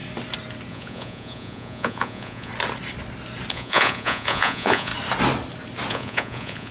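Clear plastic packaging and foam wrap of a model train car being handled and opened: scattered crinkles and clicks, busiest and loudest about three and a half to four and a half seconds in, over a faint steady hum.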